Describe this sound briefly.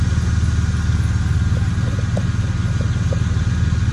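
A steady low engine hum, like a vehicle idling, with a few faint clicks and knocks.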